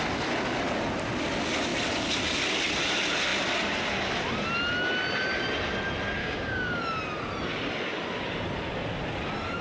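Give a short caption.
An emergency vehicle siren sounds over a steady rushing background noise.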